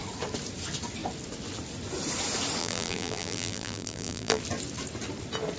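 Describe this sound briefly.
Fingers kneading rice into chicken curry on a metal plate.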